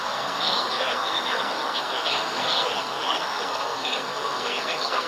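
Crickets chirping in a faint, steady high-pitched chorus, with shorter chirps coming and going beneath it.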